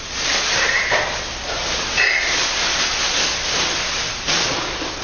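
Plastic wrapping and cardboard packaging rustling and crinkling as a new vanity light fixture is unwrapped and pulled out of its box.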